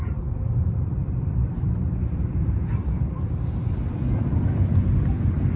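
Steady low rumble of a heavy truck's engine running, even and unbroken.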